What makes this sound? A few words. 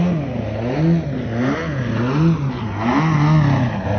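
RC airplane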